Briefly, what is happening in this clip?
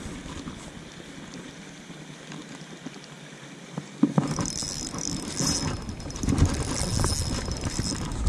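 Fishing reel being cranked with a ratcheting whir while a hooked trout is played, with handling knocks and splashing.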